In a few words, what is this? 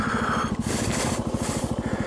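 motorcycle engine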